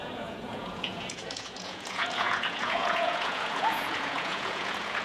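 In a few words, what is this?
applause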